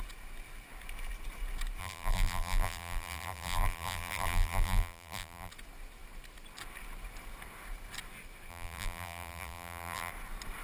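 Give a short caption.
Mountain bike rolling fast down a dry dirt trail: tyres on loose dirt and the bike rattling.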